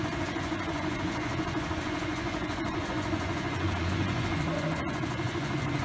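Yamaha Sniper 150 single-cylinder engine, fitted with a dry clutch, idling steadily.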